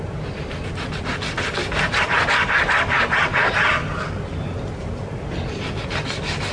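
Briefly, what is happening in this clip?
A large knife sawing back and forth through food on a wooden cutting board, in two spells of quick rasping strokes.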